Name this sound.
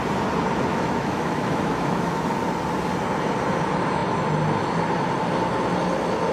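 diesel train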